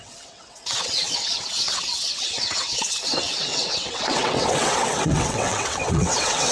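Water splashing and churning as a large horned animal thrashes in a river. It starts suddenly about half a second in, grows heavier, and two heavy thuds come near the end.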